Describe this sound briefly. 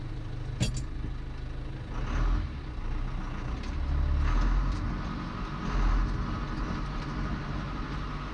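John Deere 2650's four-cylinder diesel engine running under way, heard from inside the cab.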